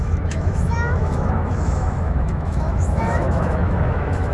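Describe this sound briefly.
Twin-engine jet airliner flying in low overhead.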